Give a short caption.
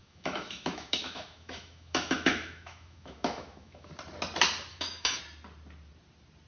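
Light clicks and knocks of a countertop blender's jar and lid being handled, with a brief clink.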